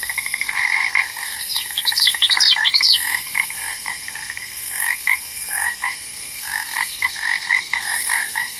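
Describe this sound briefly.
A chorus of frogs calling: dense, rapidly repeated pulsed calls throughout, with short bursts of higher chirps joining in several times.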